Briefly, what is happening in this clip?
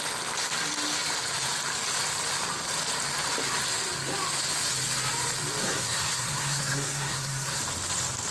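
Beef and bitter gourd sizzling as they fry in oil in a karahi with freshly added ginger paste, stirred now and then.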